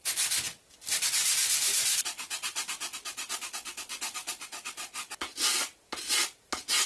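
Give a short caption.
Hand sanding a small wooden part with a sanding block.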